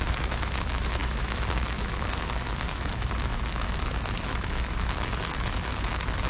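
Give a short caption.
Heavy freezing rain falling steadily onto pavement and street surfaces, over a low rumble.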